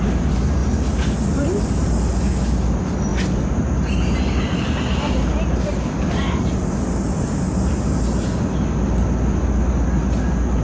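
Steady jungle ambience: a high insect drone that swells twice, with faint voices of people in the background and a single click about three seconds in.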